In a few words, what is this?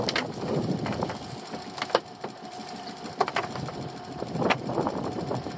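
rope hauling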